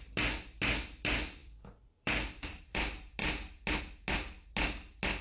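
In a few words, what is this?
hammer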